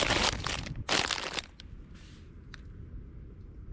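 Plastic snack packaging crinkling as it is handled, in two loud bursts over the first second and a half, then quieter with a few small clicks.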